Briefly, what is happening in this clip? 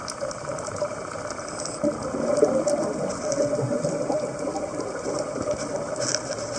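Scuba diver breathing through a regulator underwater: three breaths of exhaled bubbles gurgling over a steady low hiss, the last two the loudest.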